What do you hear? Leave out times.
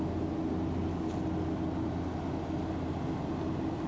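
Steady low drone of a large ship's engines and machinery, with a hum of several steady low tones under a broad rumble.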